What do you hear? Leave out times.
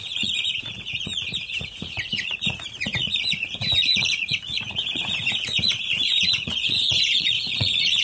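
Many domestic chicken chicks peeping together, a dense, continuous chorus of short, high chirps.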